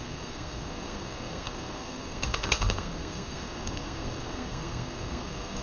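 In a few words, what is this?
keyboard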